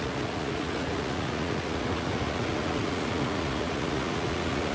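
A steady, even rushing noise with no distinct events, like outdoor wind or traffic noise on the microphone.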